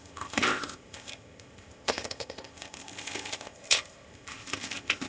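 Plastic pens and markers clicking and clattering against each other as they are handled and sorted by hand: irregular sharp clicks, a short rattle about half a second in, a busier run of clatter in the middle and a single loud click just after it.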